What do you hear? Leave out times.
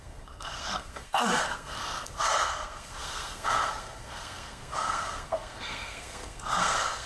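A man's heavy breathing.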